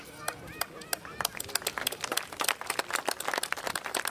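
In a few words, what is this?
applause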